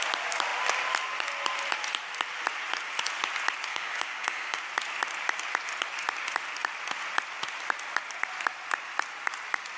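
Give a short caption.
Audience applauding.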